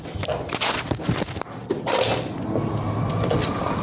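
A run of sharp knocks and clicks from a door and a handheld phone as someone walks out through the entrance, then street background with a faint steady hum.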